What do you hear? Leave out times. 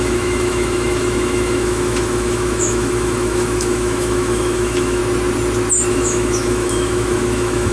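Small winter songbirds at a feeder giving short, high call notes.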